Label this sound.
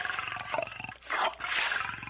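tiger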